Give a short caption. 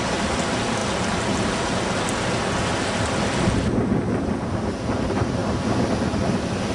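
Whitewater rushing steadily down a cascade between lagoons, running high with the overflow after heavy winter rains.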